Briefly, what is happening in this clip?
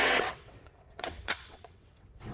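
Battery-powered Viega Pressgun 5 press tool with MegaPress jaws crimping a fitting onto a steel heating pipe: the motor whines under load, its pitch sagging slightly.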